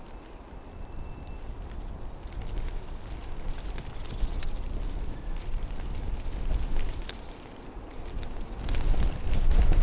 This is one of my first experiments recording with a Sound Devices; the set-up is Sound Devices 702 plus Audio Technica BP4029 stereo microphone. I am not sure if I had the channels linked correctly, as I had to boost the left a little in post-production to balance left and right channels. Haren is a very quiet district on the outskirts of Brussels, and the day we visited was very windy. There are many trains passing through, and lots of quiet green pockets of land. I was standing in a sheltered spot beside the wall that surrounds St Catherine's Church. I could hear very close by, the sounds of birds and the wind moving through the ivy; and more distantly, the trains passing and traffic moving gently in the nearby square. It is not my favourite recording ever; it's a little windy in places. However it does document a careful listening experience in what was to me a completely foreign land and sound scape.
Vlaams-Brabant, Vlaams Gewest, België - Belgique - Belgien, 26 March 2013, 15:57